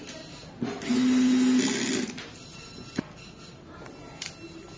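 BSD-102L brushless compact electric screwdriver running for about a second and a half as it drives a small screw, a steady hum whose note changes just before the motor stops. A sharp click follows about a second later, then a few faint clicks.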